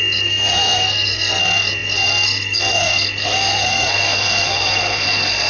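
Dental ultrasonic scaler (PerioScan) running: a steady high-pitched whine with a second, lower steady tone, over irregular gurgling of its water spray, as the tip works on a tooth root in water.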